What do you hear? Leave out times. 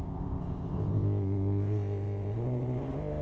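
Honda CB1000R inline-four engine with a Termignoni exhaust running steadily.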